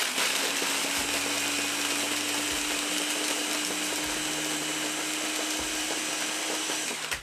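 Ninja blender running, its motor pod held down, crushing ice and blending it with rum, pineapple juice, coconut cream and lime juice into a frozen cocktail. Ice knocks against the jar at first, then a steady whir with a motor hum, cutting off suddenly near the end.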